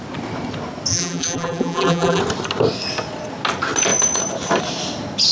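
Scattered light metallic clicks and clinks of a motorcycle engine's aluminium crankcase half and its transmission gears being turned over and handled.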